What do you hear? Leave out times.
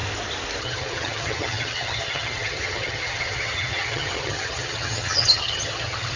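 River water flowing steadily, with small birds chirping here and there over it and a low rumble coming and going underneath.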